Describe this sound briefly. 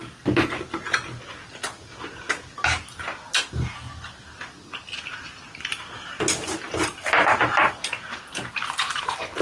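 Close-miked eating sounds of rice-and-leaf wraps: chewing and smacking, with chopsticks and spoons clicking against ceramic bowls.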